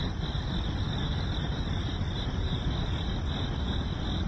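A chorus of crickets chirping in a steady, pulsing high trill, over a low, even rumble.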